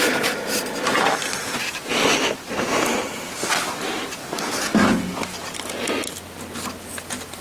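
Rustling and handling noises of someone moving about with a camera and hand tools, with one knock about four and a half seconds in and a few sharp clicks just after.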